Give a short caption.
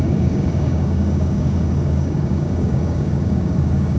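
Airliner engines and rushing air.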